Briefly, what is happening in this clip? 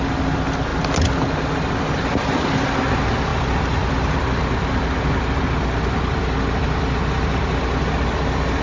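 An MAN TGA 26.480 tractor unit's six-cylinder diesel engine idling steadily.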